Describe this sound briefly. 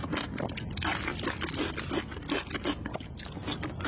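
A person chewing spicy stir-fried noodles with kimchi and beef: a continuous run of small wet clicks and crackles from the mouth.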